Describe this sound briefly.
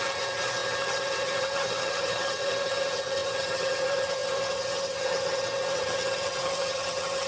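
Router spindle on a homemade CNC router running with a steady whine as it drills holes into the MDF vacuum-table top.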